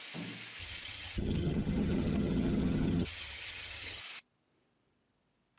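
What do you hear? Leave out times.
Lego toy trains running on Lego track close to the floor, their electric motors whirring and wheels rumbling along the rails, in short takes cut together.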